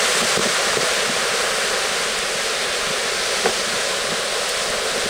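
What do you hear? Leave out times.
Storm-surge waves breaking and surf rushing up a flooded slipway, a steady rush of sea noise mixed with wind on the microphone.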